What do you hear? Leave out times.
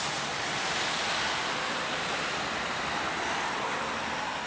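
Airbus A321 airliner's twin jet engines, loud as the aircraft passes low overhead on final approach.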